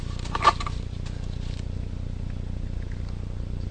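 Steady low hum with one short, sharp knock about two-thirds of a second in, as a sewer inspection camera on its push rod is pulled back out of the drain pipe.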